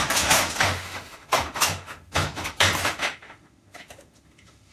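Pet door flap clattering and knocking as a dog pushes at it, with about seven sharp knocks in the first three and a half seconds. It then settles to a few faint clicks.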